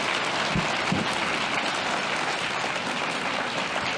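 Audience applauding with steady clapping, easing slightly near the end, and two dull low thumps about a second in.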